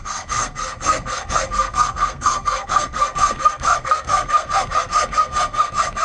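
Hacksaw cutting into the end of a hickory hammer handle in quick, even back-and-forth strokes, about five a second, with a steady ringing note from the blade. The sawing stops abruptly just before the end; the cuts are the lines of an initial scored into the handle as a maker's mark.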